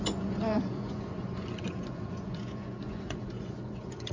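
Chairlift machinery running with a steady low hum, with a few sharp clicks as the chair moves away from the loading terminal.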